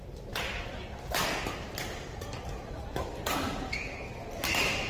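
A rally in a racket-sport doubles match: sharp racket strikes come about every half second to a second, and there are a couple of short squeaks near the end.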